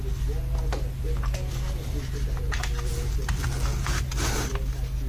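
Scattered light clicks and scrapes of a muddy Milwaukee M18 battery pack's plastic case being handled and picked at with a small pick, over a steady low hum.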